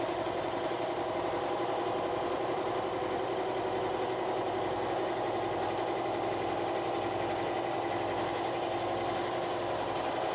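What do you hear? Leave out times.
A motor runs with a steady, unchanging hum.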